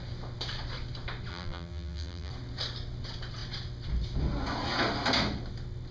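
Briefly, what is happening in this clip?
Rustling and small clicks of a protective shielding apron being handled and fitted around a patient.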